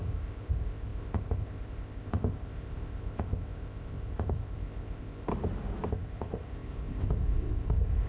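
Computer mouse clicking now and then, about one or two short clicks a second, over a steady low hum, with a louder low rumble near the end.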